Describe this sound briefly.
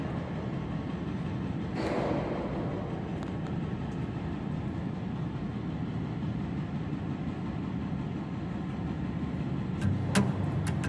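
Steady mechanical background hum of an electrical switchgear room.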